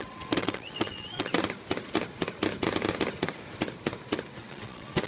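Aerial fireworks with gold crackling shells: a dense, irregular run of sharp pops and crackles, several a second, with louder reports at the start and near the end.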